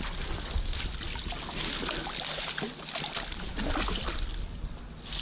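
A landing net being drawn through shallow water and lifted out onto a grassy bank: water sloshing and dripping from the mesh, with rustling of grass and leaves and small knocks.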